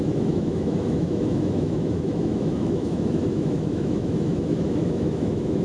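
Steady cabin noise inside an Airbus A319-112 airliner in flight: a low, even roar of airflow and its CFM56 turbofan engines.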